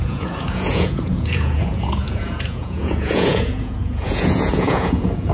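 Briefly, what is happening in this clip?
A person eating close to the microphone, biting and chewing mutton and rice.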